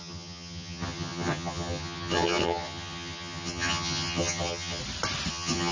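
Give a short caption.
Metal lid and metal spatula clanking with a ringing tone against a kadai.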